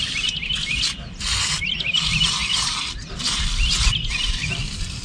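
WD-40 aerosol can spraying through its straw in short hisses, about five bursts with brief gaps between them. The penetrating oil is going onto the rusted valves and pistons of a seized flathead six.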